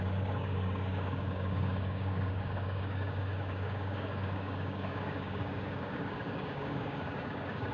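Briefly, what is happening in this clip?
Kubota rice combine harvester running under load as it cuts and threshes rice.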